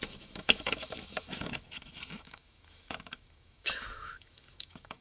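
Small plastic toy figurine tapped and hopped across a wooden tabletop: quick irregular clicks and taps, thickest in the first two seconds, then a few more, with a brief sweeping sound about four seconds in.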